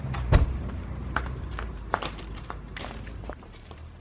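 A single heavy thump about half a second in, followed by a series of footsteps.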